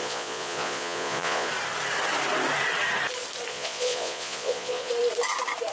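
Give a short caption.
Mackerel fillets sizzling and crackling on a wire grill over a coal-briquette fire.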